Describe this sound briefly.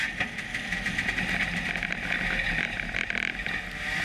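Dirt-track stock car engine racing, heard from inside the cockpit: the pitch climbs under throttle along each straight and drops off as the driver lifts for the turns, over and over, with steady loud wind and road noise.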